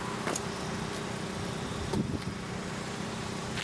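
A motor vehicle engine idling steadily, with a few light knocks and a dull thump about two seconds in.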